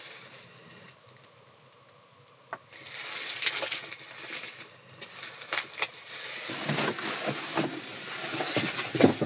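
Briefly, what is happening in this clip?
A plastic bag crinkling and rustling in irregular spells, with small clicks and knocks, as food is handled.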